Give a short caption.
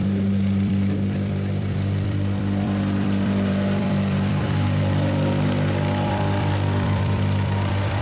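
An engine running steadily with a constant deep hum that holds one pitch throughout.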